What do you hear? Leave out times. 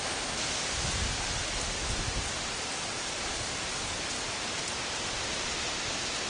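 Wind on the camcorder microphone: a steady hiss.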